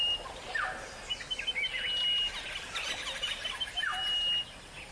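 Several birds calling over a faint outdoor hiss: busy chirping, one bird repeating a high held whistle about three times, and a short falling call twice.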